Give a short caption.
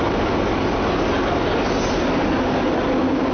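Ferry's diesel engine running with a steady rumble, heard from the open deck close by.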